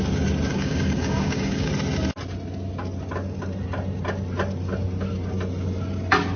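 Arc welding crackling steadily over a low hum. After a cut about two and a half seconds in come a run of light metal taps, then two sharp metal strikes near the end.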